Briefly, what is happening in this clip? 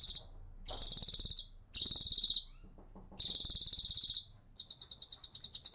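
White-rumped shama singing.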